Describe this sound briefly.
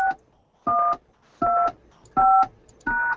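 Touch-tone (DTMF) keypad beeps.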